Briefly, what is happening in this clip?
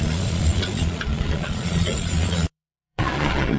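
Truck driving, heard from inside the cab: a steady low engine and road rumble with two stretches of added hiss.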